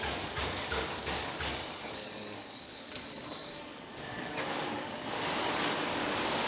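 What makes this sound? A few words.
punch press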